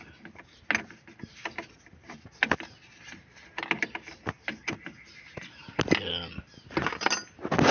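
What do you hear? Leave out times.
Scattered metal clicks and clinks of hand tools working the battery hold-down clamp and its nuts.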